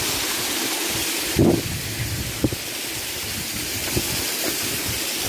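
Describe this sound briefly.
Steady rushing of the waterfall's stream, with a few short thumps.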